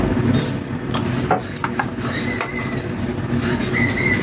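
A few light knocks and clicks as a plastic oil bottle is handled at an aluminium wok on a clay stove. Near the end, cooking oil is poured into the empty wok, over a steady low hum and a few high chirps.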